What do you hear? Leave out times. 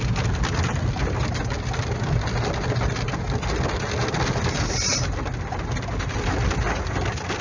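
Steady rumble and rush of a car driving on a wet, hail-covered road, heard from inside the cabin, with rain and hail hitting the windshield and roof.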